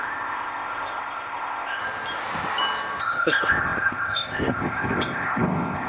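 Wind chimes ringing in a breeze, several overlapping sustained tones, with wind gusting on the microphone about halfway through.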